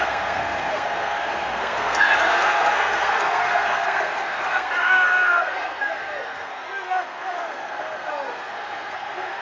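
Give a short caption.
Football stadium crowd chanting and singing.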